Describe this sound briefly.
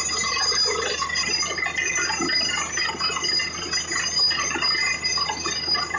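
Truck-mounted borewell drilling rig running steadily while drilling, with a continuous metallic rattling from the drill string and muddy water and cuttings splashing out around the bore.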